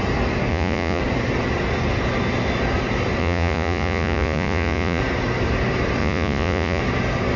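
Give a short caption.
Pole-mounted electric polisher running steadily, its buffing pad working over an airliner's fuselage skin: a constant machine drone with a steady whine.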